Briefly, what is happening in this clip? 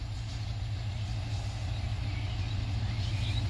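Diesel locomotive of an approaching passenger train: a steady low engine rumble that grows gradually louder as the train nears.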